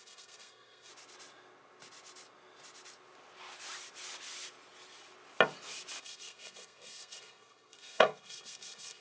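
Oily cloth rag rubbing along a wooden hatchet handle in repeated soft wiping strokes, working boiled linseed oil into the wood. Two sharp knocks, about two and a half seconds apart in the second half, are the loudest sounds.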